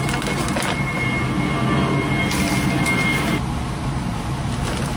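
Steady low rumble of road traffic, with a thin steady whistle-like tone in the middle for a couple of seconds and a few light knocks.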